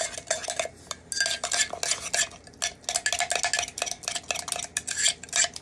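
A utensil stirring egg into batter in a ceramic mug, with rapid, irregular clinks and scrapes against the mug's sides.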